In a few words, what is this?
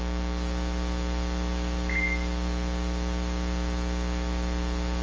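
mains hum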